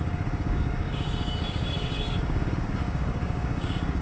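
Triumph 400X's single-cylinder engine running steadily as the motorcycle is ridden through the city, with a low pulsing exhaust note. A brief high-pitched tone sounds over it about a second in, and a shorter one near the end.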